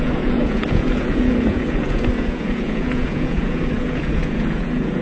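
Loaded bikepacking bike rolling fast over cobblestones: a continuous rattling rumble of tyres on stone and the bike shaking, with sharper jolts from individual bumps.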